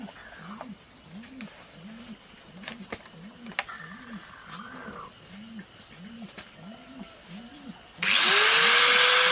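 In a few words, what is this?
power tool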